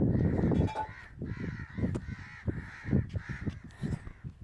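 Crows cawing over and over, the calls following one another about every half second. Gusts of wind buffet the microphone as a low rumble, loudest in the first second.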